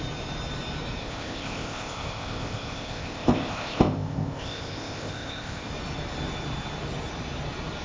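Cordless drill driving long 3-inch wood screws into pre-drilled holes, its motor running with a high whine in two long runs with a short pause about four seconds in. Two sharp knocks come just before the pause.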